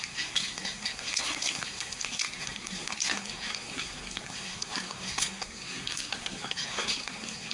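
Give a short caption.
Pet monkeys handling and eating longan fruit: scattered sharp clicks of shells being cracked and peeled, with chewing and a few short low animal sounds.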